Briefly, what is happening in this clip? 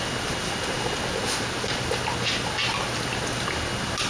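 Small mouth noises from a standard poodle taking treats from the hand, with a few sharp clicks and taps at irregular intervals.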